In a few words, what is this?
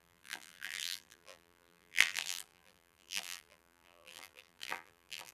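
kitchen knife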